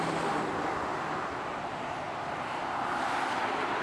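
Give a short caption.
Steady traffic noise of heavy lorries and cars passing on a dual carriageway.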